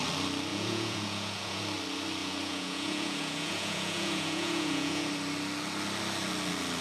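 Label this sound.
tractor engine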